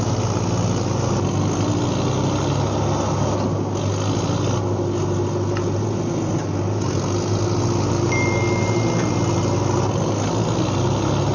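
Tractor engine running steadily under load as a low, even drone.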